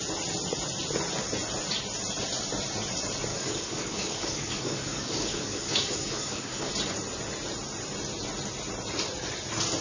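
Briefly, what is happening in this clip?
Steady hiss of water spraying from a leak inside the house, suspected to come from a burst pipe.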